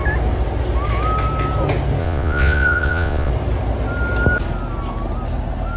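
Newborn German Shepherd puppies squeaking and whining: about five short, thin, high-pitched whines over a steady low hum.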